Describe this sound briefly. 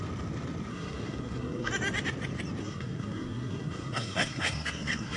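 Scooter running along a road, its engine under a steady rush of wind on the microphone.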